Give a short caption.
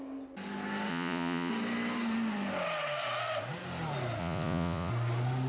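Racing car engines revving hard through the gears, their pitch climbing and dropping again and again, one car after another. The sound changes abruptly several times.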